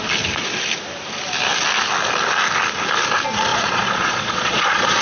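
Fire hose spraying water onto the smouldering debris of a burned wooden barn: a steady hiss that swells loudest near the end.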